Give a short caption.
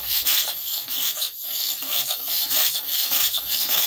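Homemade three-cylinder triple-expansion steam engine running.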